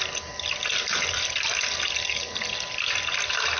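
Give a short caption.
A plastic spatula stirring thin rice-flour batter in a plastic bowl.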